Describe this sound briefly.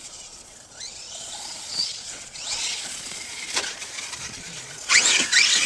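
Electric whine of an ARRMA Kraton 6S RC truck's brushless motor and drivetrain, rising and falling in pitch with repeated bursts of throttle.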